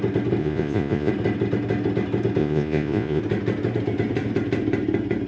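Yamaha RXZ's two-stroke single-cylinder engine idling steadily.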